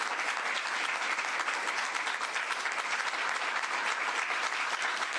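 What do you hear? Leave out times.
A standing audience applauding steadily, sustained clapping from many hands with no break.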